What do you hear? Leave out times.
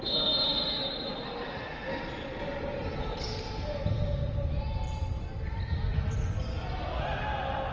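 Live sound of a futsal match in a large sports hall: thuds of the ball on the parquet floor with players' voices, echoing in the hall.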